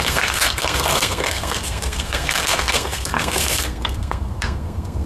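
A paper bag crinkling and rustling as it is opened by hand, in a rapid run of small crackles that thins out to a few sharp crinkles over the last couple of seconds.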